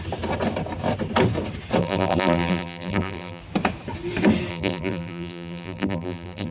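Irregular sharp clicks and knocks of hard plastic as the fuel hose quick-connector is handled and fitted onto the plastic top of the car's fuel pump module, the loudest about two and a half seconds in.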